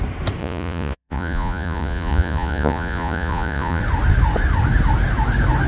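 An emergency vehicle's siren in a fast yelp, each wail rising and falling about three times a second, coming in about a second in and running on over a low outdoor rumble.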